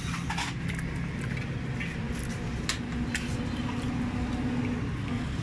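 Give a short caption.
Steady low hum of engines and street traffic.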